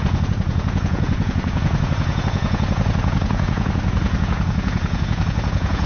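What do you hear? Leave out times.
CH-47 Chinook tandem-rotor helicopter setting down and running on the ground.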